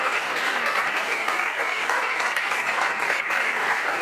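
Audience applauding: dense, steady clapping with no let-up.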